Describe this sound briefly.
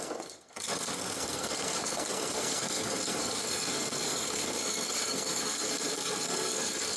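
Power saw cutting through the copper refrigerant line set at the compressor.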